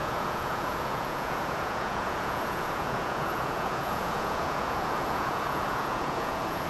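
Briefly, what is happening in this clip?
Boeing 777 turbofan engines.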